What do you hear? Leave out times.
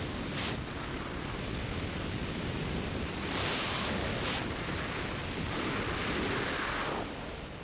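Freefall wind rushing over a skydiver's camera microphone.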